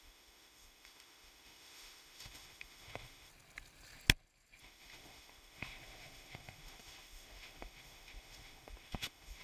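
Small waves lapping and slapping against a concrete seawall, with scattered light knocks and clicks. A single sharp click comes about four seconds in, followed by a brief moment of near silence.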